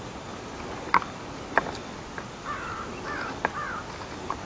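A bird calling faintly three times in quick succession, about three seconds in, over quiet outdoor background. A single sharp click about a second in is the loudest sound, with a couple of fainter clicks after it.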